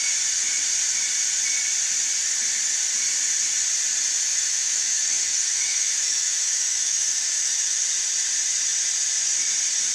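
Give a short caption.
Steady high-pitched hiss of compressed air from the machine's pneumatic system, unchanging throughout.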